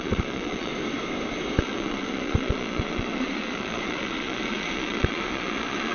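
Freight train of tank wagons, hauled by an electric locomotive, passing through: a steady rush of wheel and rail noise with scattered sharp clicks from the wheels on the track.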